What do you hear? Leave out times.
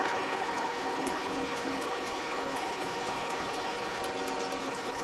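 Many truck air horns sounding together in one unbroken chord of overlapping steady tones.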